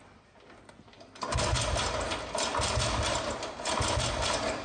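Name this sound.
motorcycle engine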